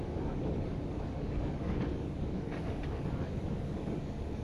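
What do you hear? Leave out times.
Inside a KRL commuter electric train running along the line: a steady low rumble of the carriage.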